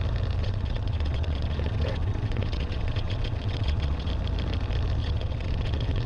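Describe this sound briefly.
ATV engine running steadily.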